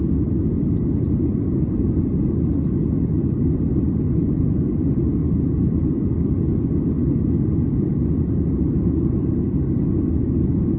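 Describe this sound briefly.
Cabin noise inside a Boeing 737-800 in flight: a steady low roar from its CFM56-7B turbofan engines and the air rushing past the fuselage, holding constant throughout.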